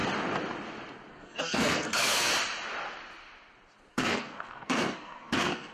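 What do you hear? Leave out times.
A 32-shot consumer fireworks cake (Winda 'The Most Wanted', P5468) firing its shots: sharp bangs in quick groups of several at a time, each fading off.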